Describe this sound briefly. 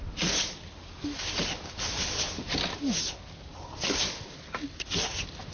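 About eight sharp cracks or snaps, spaced irregularly, with a few short low calls between them; no engine is running.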